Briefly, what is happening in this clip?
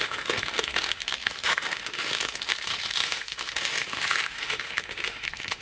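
Crinkling and crackling of a plastic food wrapper with a foil lining being pulled open and peeled off by hand, a dense run of fine crackles.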